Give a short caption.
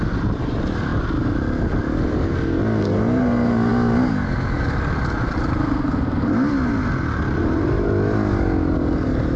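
Enduro dirt bike engine being ridden hard, its pitch rising and falling again and again as the throttle is opened and closed.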